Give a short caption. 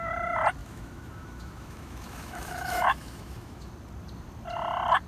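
Wild turkey toms gobbling.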